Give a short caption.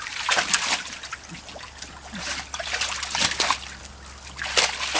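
A dog splashing and stomping in the water of a plastic kiddie pool.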